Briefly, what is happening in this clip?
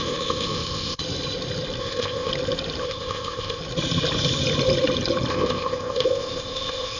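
Scuba diver breathing through a regulator underwater.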